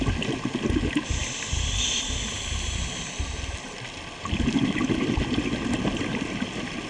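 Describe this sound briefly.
Scuba diver breathing through a regulator underwater: a short hissing inhale.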